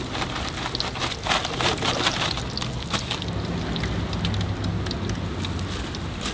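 Hot oil sizzling and crackling in a large wok as battered pieces deep-fry, with a steady patter of small pops.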